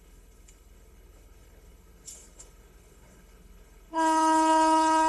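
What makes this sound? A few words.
train horn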